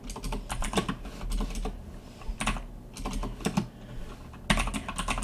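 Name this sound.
keyboard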